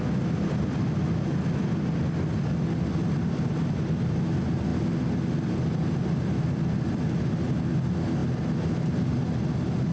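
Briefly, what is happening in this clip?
Steady cabin noise inside a Boeing 767-300 airliner in flight: an even drone of its jet engines and the airflow, with a steady low hum, unchanging throughout.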